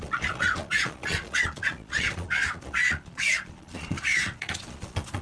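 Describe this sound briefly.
Cobb 500 broiler chickens squawking, with flapping and scuffling, as one is grabbed by hand.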